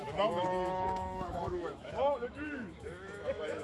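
A person's voice holding one long, steady drawn-out call for about a second, followed by shorter calls or spoken syllables.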